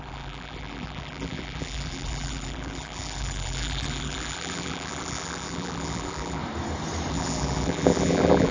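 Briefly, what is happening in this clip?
Diesel multiple units, Class 150 Sprinter and Class 143 Pacer sets, moving through the station with their underfloor diesel engines droning and wheels running on the rails. The sound grows louder as two trains pass close by on either side.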